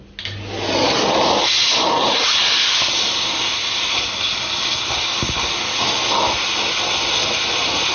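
Vacuum cleaner nozzle pressed against an AirPod's speaker mesh, sucking out window-cleaner liquid with a steady hiss. The hiss starts suddenly about half a second in and is loudest over the next few seconds.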